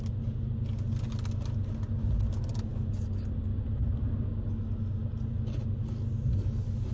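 Steady low hum of a car's engine and cabin, heard from inside the car, with a few light clicks. A louder low rumble swells in near the end.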